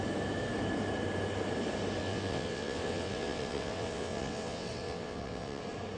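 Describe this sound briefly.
Shinkansen train running through the station.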